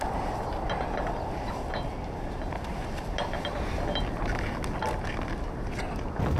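Scattered light clicks and clinks as a kite line and its hardware are handled, over a steady hiss of wind. A louder, deeper rustling noise comes in near the end.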